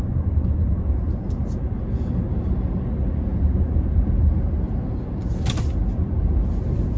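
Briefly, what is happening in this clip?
Steady low rumble of road and engine noise inside the cabin of a moving car.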